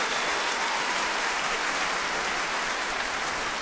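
Large concert audience applauding, a steady, even clapping that holds at one level throughout.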